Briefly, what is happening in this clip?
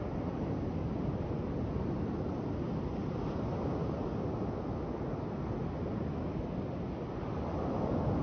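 Surf breaking and washing up a sandy beach.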